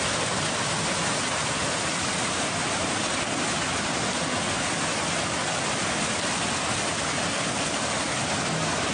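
Steady rushing of a shallow stream running over rocks, an even hiss with no break or change.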